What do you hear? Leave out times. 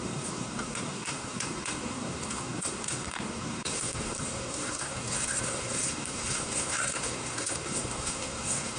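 Scattered sharp clicks, cracks and soft rustling of bamboo being split into thin strips and stripped by hand.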